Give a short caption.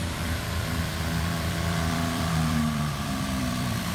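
Small turbocharged indirect-injection diesel engines of pro-stock pulling garden tractors running hard on a pull.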